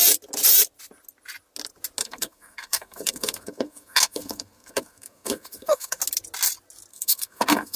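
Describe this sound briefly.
Scattered clicks and clatter of plastic RC-truck chassis parts and loose screws being handled.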